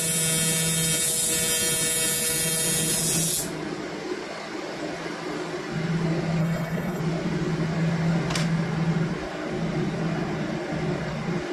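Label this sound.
TIG welder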